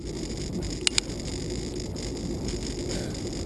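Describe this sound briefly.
Bicycle riding on an unpaved forest road: a steady low rumbling noise of tyre rumble mixed with wind on the microphone.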